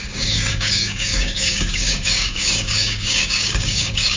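Steel kitchen knife blade scraping back and forth across a wet whetstone, a rhythmic rasping at about four strokes a second. The edge is being ground to raise a burr.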